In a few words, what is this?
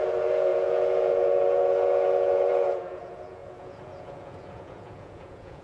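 steam whistle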